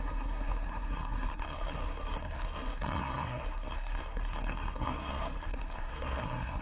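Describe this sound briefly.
Quad bike engine running under way over a gravel track, its note rising and falling with the throttle.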